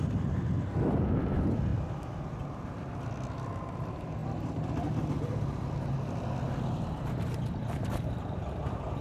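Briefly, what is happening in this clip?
Motorcycle engine running while riding.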